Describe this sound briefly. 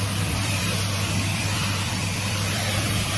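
Numatic Henry cylinder vacuum cleaner running with a steady motor hum and rushing suction as the wand is worked along a carpeted stair edge.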